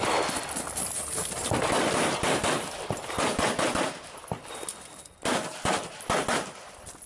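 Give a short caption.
CZ Shadow 2 pistol firing quick strings of shots, with steel targets ringing after some hits.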